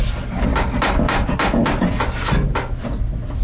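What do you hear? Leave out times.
Hands working metal hardware onto an inverter's DC terminal: irregular clicking and rubbing of cable lugs, washers and a nut being lined up and threaded on, in bursts.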